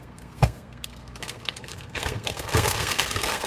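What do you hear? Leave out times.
Kitchen handling noises at a stove: a few sharp knocks and clatters.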